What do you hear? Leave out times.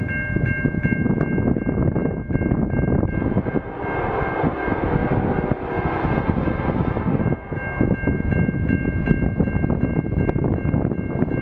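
An approaching diesel freight locomotive's air horn sounds several long blasts.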